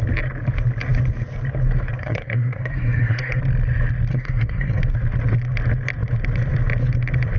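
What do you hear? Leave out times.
Mountain bike riding downhill on a dirt trail: a steady low rumble of wind on the microphone and the knobby tyre rolling, with frequent small knocks and rattles from bumps.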